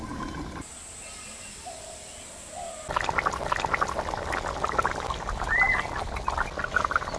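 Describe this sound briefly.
Tomato chicken curry bubbling and sputtering in an iron wok over a wood fire, with scattered sharp knocks and clicks.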